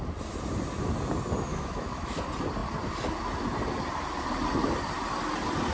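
West Midlands Railway Class 170 Turbostar diesel multiple unit running slowly past along the platform as it pulls in, with a steady rumble of underfloor engines and wheels on the rails.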